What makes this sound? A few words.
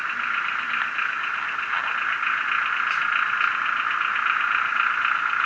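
buzz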